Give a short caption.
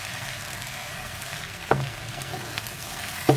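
Fried rice sizzling in a hot pan as it is stir-fried with a spatula. There are five short knocks and scrapes of the spatula against the pan over the steady sizzle.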